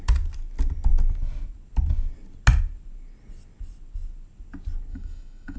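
Computer keyboard typing: a quick run of keystrokes, with one sharper, louder stroke about two and a half seconds in, then a few softer, scattered clicks.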